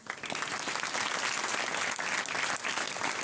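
Audience applauding, many people clapping together. It breaks out about half a second in and holds steady.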